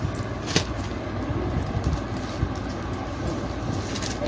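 Cloth being handled and unfolded, a soft rustle of satin fabric, with one sharp click about a second in.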